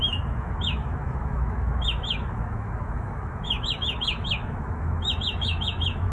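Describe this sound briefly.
Backyard birds chirping in quick runs of short repeated notes throughout, over a steady low rumble.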